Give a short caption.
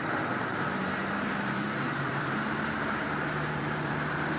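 Airbus A320 jet engines running with a steady whine as the airliner taxis and turns.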